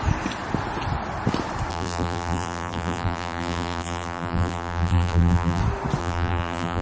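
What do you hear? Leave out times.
Footsteps on a stone-paved path at an even walking pace, each step a short low knock over a steady outdoor hiss.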